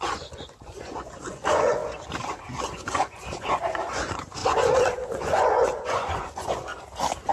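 Adult rottweilers barking and yipping in play as they leap and snap at a hose spray, in several loud bursts with quieter stretches between.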